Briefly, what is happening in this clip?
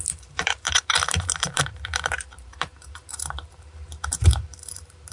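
Small metal lock parts clicking and clinking against each other and the metal lock case as an antique door lock is reassembled by hand, with dull knocks on the workbench.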